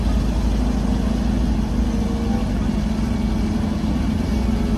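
Large Caterpillar crawler bulldozer's diesel engine running steadily, a deep drone, as the dozer pushes earth and rubble with its blade.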